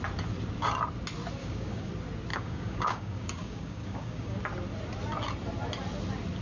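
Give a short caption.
Food frying and sizzling on a teppanyaki griddle, with scattered sharp clicks and clinks over a steady low hum.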